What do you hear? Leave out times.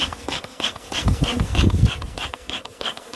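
Kangaroo Island Ligurian honey bees buzzing in a steady hum as the hive is opened, with a few knocks and scrapes from the hive parts being lifted off.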